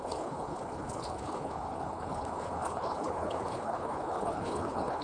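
Half a lemon squeezed by hand over raw carp steaks: faint wet squishing with scattered small crackles, over a steady background hiss.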